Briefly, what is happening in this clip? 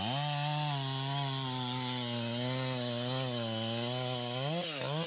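Husqvarna 3120 XP two-stroke chainsaw cutting into the base of a trembesi (rain tree) trunk. The engine revs rise and fall repeatedly.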